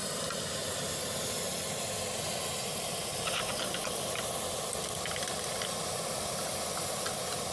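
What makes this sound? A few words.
toy cooktop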